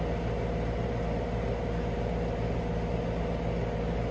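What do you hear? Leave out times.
1997 Carrier TECH2000SS heat pump outdoor unit running steadily: compressor and condenser fan, a constant low hum with a steady whine over the rush of air.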